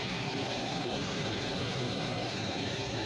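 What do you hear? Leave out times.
Two-wheel power tiller's engine running steadily under load while it cultivates a flooded paddy field, an even, unchanging engine note.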